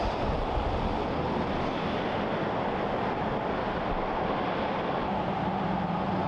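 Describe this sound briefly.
Heavy trucks driving past on a winding highway: diesel engine note mixed with tyre and road noise, loud and steady.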